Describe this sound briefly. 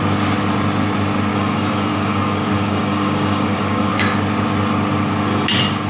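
Hand hammer striking glowing steel on an anvil while forging a knife blade.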